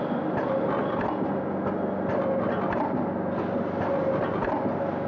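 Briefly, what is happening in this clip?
ZV-320D powder packing machine running.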